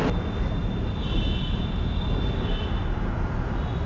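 Steady rumble of a motor vehicle on the road, with traffic noise around it. A short sharp knock sounds right at the start, and a thin high tone is heard from about a second in for roughly two seconds.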